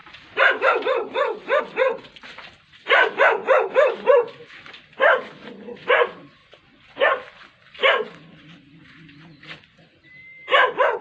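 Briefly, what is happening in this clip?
A dog barking in quick runs of several barks each, with short pauses between the runs.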